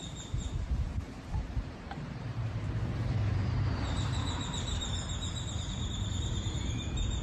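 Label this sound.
wind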